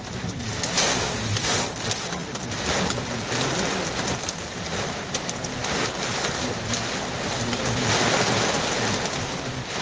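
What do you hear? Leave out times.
Heavy wind-driven rain pounding on a car's windshield and roof in a severe thunderstorm. The downpour is loud and unbroken, and swells several times as gusts drive sheets of rain against the glass.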